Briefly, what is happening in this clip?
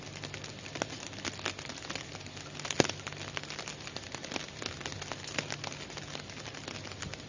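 Heavy rain pattering on glass panes: a dense, steady patter of drops with scattered sharper ticks, over a faint steady low hum.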